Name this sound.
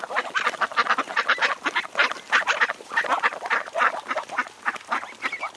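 duck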